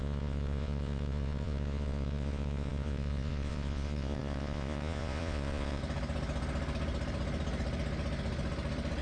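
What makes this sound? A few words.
boat engine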